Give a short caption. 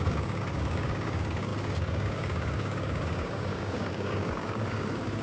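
Heizohack HM 8-400 wood chipper running steadily under load, its engine droning beneath the noise of leafy branches being pulled in and chipped.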